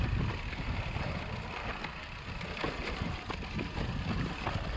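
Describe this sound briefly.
Mountain bike rolling down a dirt and rock trail: tyre rumble with frequent knocks and rattles from the bike over bumps, and wind on the microphone.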